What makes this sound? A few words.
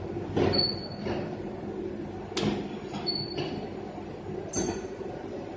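factory machinery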